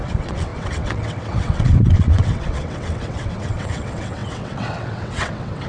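Hand branch saw cutting through a maple trunk in quick, rasping back-and-forth strokes, finishing a felling cut. A brief low bump about two seconds in.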